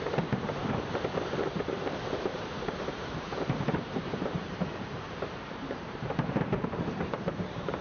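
Fireworks display: many aerial shells bursting at once, a dense, overlapping barrage of bangs and crackles that eases slightly about two-thirds of the way through.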